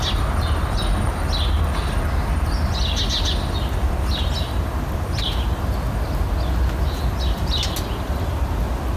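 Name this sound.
bird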